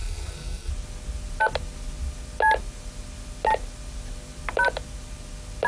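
Push-button telephone keypad tones: five short two-note beeps about a second apart as a number is dialed.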